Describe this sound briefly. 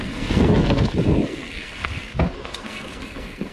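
Wind buffeting the microphone and a mountain bike's tyres rolling over a dirt forest trail at speed, with scattered clicks and rattles from the bike.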